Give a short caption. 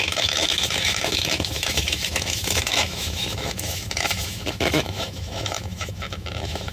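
Paperboard of a cardboard cornstarch box being folded down and torn by hand.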